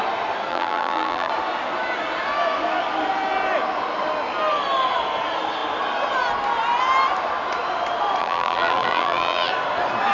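Swim-meet crowd cheering and yelling on the swimmers during the race: many voices overlapping into a steady din, with a burst of higher-pitched yells near the end.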